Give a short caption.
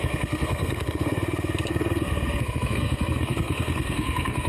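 Kawasaki KLR dual-sport motorcycle's single-cylinder four-stroke engine running under way, heard from the bike.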